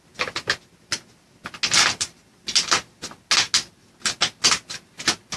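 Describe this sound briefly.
Irregular sharp clicks and taps from something off-camera. Some come in quick runs of several, others singly with gaps between.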